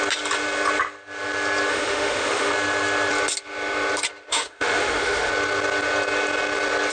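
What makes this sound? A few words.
electric motor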